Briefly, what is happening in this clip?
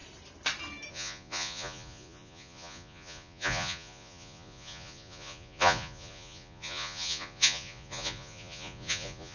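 Chicken pieces being mixed by hand with a wet masala marinade inside a metal pressure cooker: irregular squelching and scraping, with sharp knocks against the cooker's metal side.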